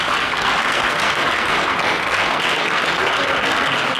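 Crowd applauding: dense, steady clapping from a large audience.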